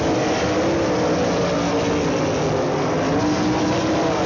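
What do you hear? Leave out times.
Several USAC Silver Crown open-wheel race cars running laps on a dirt oval. Their engines overlap and rise and fall in pitch as the cars go around the track.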